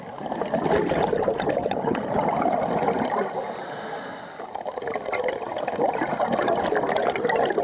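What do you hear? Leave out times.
Scuba diver breathing underwater through a regulator.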